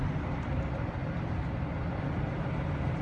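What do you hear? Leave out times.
Semi-truck's engine and road noise heard from inside the cab, broken by long blasts of a single-tone horn.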